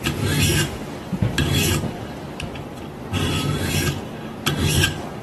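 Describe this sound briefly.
A 1200-grit sharpening stone on a ViperSharp guided rod scraping along the steel edge of a Kershaw Blur folding knife in about six separate strokes with short pauses between, touching up a slightly dull edge.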